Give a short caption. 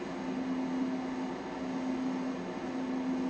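Steady low hum over an even background hiss: room tone with no distinct events.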